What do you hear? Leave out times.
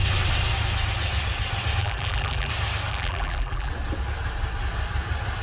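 2014 Mitsubishi Mirage's 1.2-litre three-cylinder engine running just after being started.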